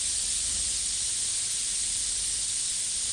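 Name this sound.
pressure cooker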